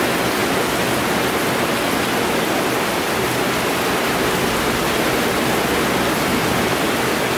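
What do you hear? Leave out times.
Heavy tropical rain pouring down in a steady, dense hiss.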